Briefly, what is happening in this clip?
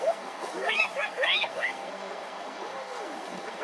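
Animal calls.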